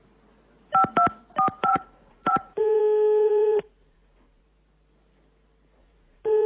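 Telephone number dialled on a touch-tone keypad: a quick run of short two-tone DTMF beeps, followed by the ringback tone as the called line rings, a steady one-second beep heard twice with a pause between.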